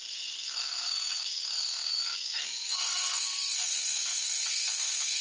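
Handheld belt sander running with a steady high whine as it sands a bevel into a walnut butter-knife blade. Its pitch dips briefly about two seconds in.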